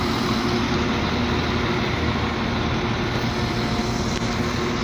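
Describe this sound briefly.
CAF-built NI Railways Class 4000 diesel multiple unit with its underfloor diesel engine idling steadily, a steady hum with several held tones.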